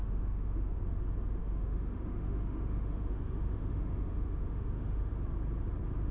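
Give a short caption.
Steady low rumble of a car idling while stopped, heard from inside the cabin.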